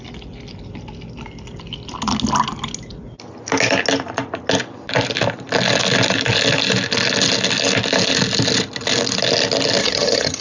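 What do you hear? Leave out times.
Handheld battery milk frother whirring and rattling in a drinking glass as it whisks green tea powder into cream.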